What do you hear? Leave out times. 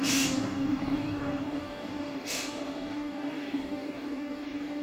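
Electric multiple unit standing with a steady hum from its running equipment.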